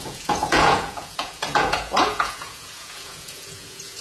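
Wooden spoon stirring and scraping through a garlic-and-onion soffritto sizzling in oil in a steel frying pan. Several uneven scrapes come in the first couple of seconds, the loudest a little under a second in, then only a quieter steady sizzle.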